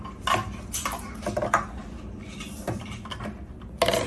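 Plastic toy food pieces and a toy cup knocking and clattering on a tabletop: scattered light knocks, with a louder one near the end.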